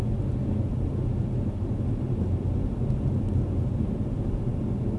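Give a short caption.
Steady low rumble of a car driving on a highway, heard from inside the cabin: road, tyre and engine noise with no breaks.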